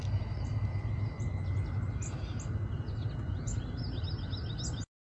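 Small birds chirping in short repeated calls, busier near the end, over a steady low rumble. The sound cuts off abruptly about four and a half seconds in.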